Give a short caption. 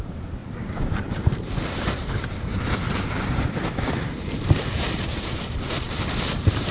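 Wind buffeting the microphone over small waves lapping against shoreline rocks, with a few sharp handling knocks.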